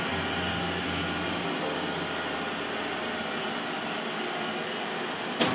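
Eufy RoboVac 11S robot vacuum running on a wooden floor, a steady whirring drone, with one short knock near the end.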